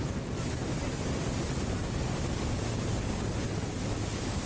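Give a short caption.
Motorboat engine pulling a wakeboarder.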